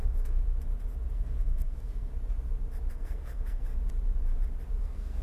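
Marker pen writing and underlining on paper: faint scratchy strokes of the tip, over a steady low hum.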